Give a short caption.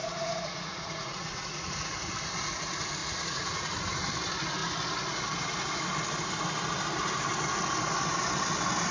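Steam locomotive 433 001 approaching with its train, growing steadily louder.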